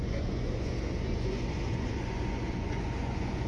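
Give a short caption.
Loud, steady low rumble of a ship's open-deck ambience, with a faint steady whine and a few light clicks.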